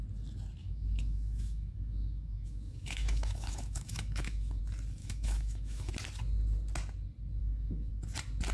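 Plastic packet of fishing snaps being handled and turned over in the hands, crinkling and crackling in short bursts from about three seconds in and again near the end.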